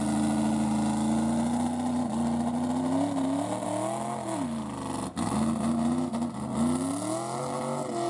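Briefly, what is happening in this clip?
A big-horsepower lifted Jeep's engine revving hard over and over as it powers through a mud pit.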